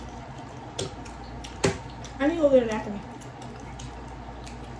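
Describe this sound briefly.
People eating nachos by hand: faint chewing and mouth sounds with scattered sharp clicks.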